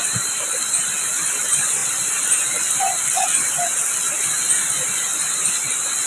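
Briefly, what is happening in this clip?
Cut long beans stir-frying in an aluminium wok over a portable gas stove: a steady sizzle, with a wooden spatula stirring and scraping against the pan.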